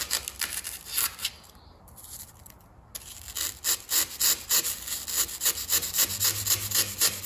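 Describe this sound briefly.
Steel wood chisel scraping through rigid foam, breaking out the raised strips left between router channels. One longer scrape comes first.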